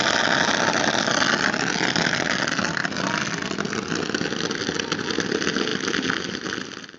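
A battery salute of daytime firecrackers going off in a fast, unbroken crackle that stops abruptly near the end.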